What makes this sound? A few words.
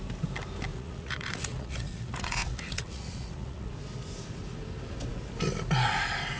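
car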